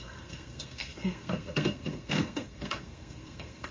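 Hard plastic parts of a Frozen 2 Arendelle Castle dollhouse being handled and fitted together: a handful of light clacks and taps, about one to three seconds in.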